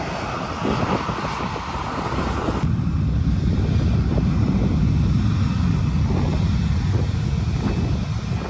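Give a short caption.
Jet airliner engines running close by, with a steady hiss as a Boeing 737 taxis.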